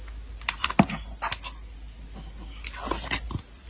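Slime being played with: a handful of sharp, irregular clicks and pops from a purple clear slime worked over a white fluffy slime, over a low steady hum.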